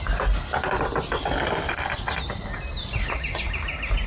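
Small metallic clicks and rattles of retractable dog leashes being handled and reeled in, the leashes not winding up properly, through the first two to three seconds. A bird trills in the background near the end.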